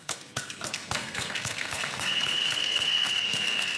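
Audience applause, with many separate hand claps. About halfway through, a long, steady high whistle joins in and holds almost to the end.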